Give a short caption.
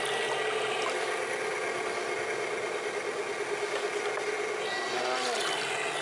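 RC model fire boat's motor running with a steady buzz and a thin high whine, fading as the boat moves away across the water.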